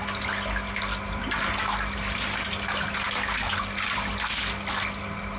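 Irregular splashing in shallow pond water as crowded fish thrash and a person wades barefoot among them, over a steady low hum.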